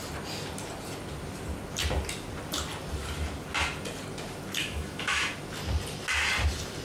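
Eating sounds at a shared meal: about half a dozen short scrapes and clicks of food and utensils on plates and of mouths chewing, the loudest about six seconds in. A faint steady low hum runs underneath.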